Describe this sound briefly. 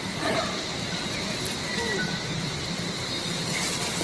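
Outdoor ambience: a steady high insect drone under a faint murmur of distant voices, with scattered soft clicks and rustles.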